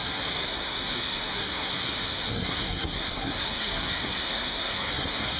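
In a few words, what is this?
waterfall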